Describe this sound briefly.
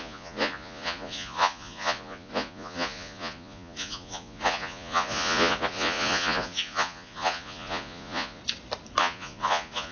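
Close-up crunchy chewing and biting of a spicy snack: many sharp crunches at an uneven pace.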